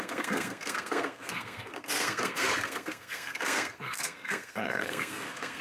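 Hands prying at the plastic control-panel trim of a Canon Pixma MG2520 printer's scanner housing: irregular plastic scrapes, creaks and clicks.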